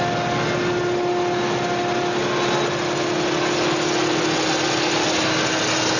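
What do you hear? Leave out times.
Claas Jaguar 970 forage harvester's MAN V8 engine running steadily under load while it chops sorghum. A low drone carries a steady whine of several pitches on top.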